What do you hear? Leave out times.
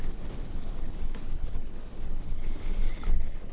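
Insects droning in one steady high tone, over a low rumbling noise on the microphone.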